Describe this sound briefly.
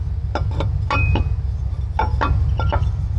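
A metal fan pulley clinking and tapping against the engine's pulley hub and nearby metal parts as it is seated by hand. There are about eight irregular sharp clinks, a few with a short metallic ring.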